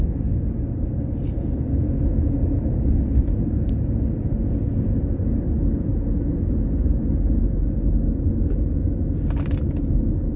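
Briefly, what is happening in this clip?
Car driving on city roads.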